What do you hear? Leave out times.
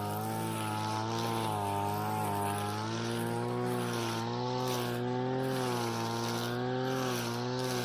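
Engine-powered grass cutter running at working speed.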